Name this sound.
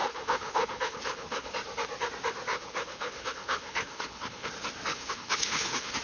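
dog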